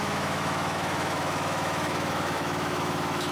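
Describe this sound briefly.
Craftsman lawn tractor engine running steadily just after being started, on a test run after sitting.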